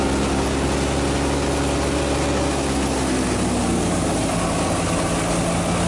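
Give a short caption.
Batala wheat thresher running, driven through a PTO shaft by a New Holland Fiat 480 diesel tractor: a loud, steady machine hum.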